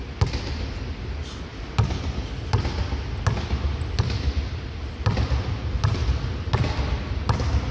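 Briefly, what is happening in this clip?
A basketball being dribbled on a hardwood court in a large, empty arena.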